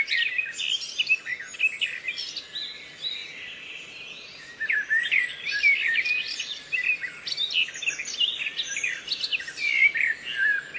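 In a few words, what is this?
songbird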